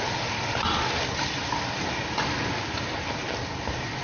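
A plastic spatula stirring kadhi with pakoras in a pot, with one sharp knock of the spatula against the pot about a second in and a few light ticks after, over a faint steady hiss.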